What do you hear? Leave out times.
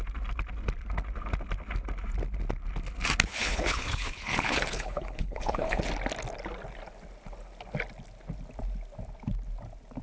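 Wind buffeting a board-mounted action camera's microphone and water rushing under a kitesurf board at speed.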